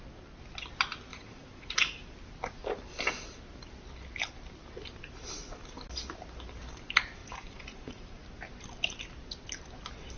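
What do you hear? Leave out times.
A person chewing and biting raw salmon sashimi close to the microphone.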